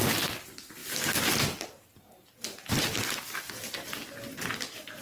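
Plastic packaging crinkling as it is handled and opened, in three short rustling bursts with fainter rustles after.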